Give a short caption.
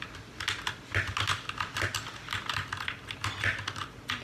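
Fast typing on a Royal Kludge RK61 60% mechanical keyboard: rapid key clacks in quick bursts with brief pauses.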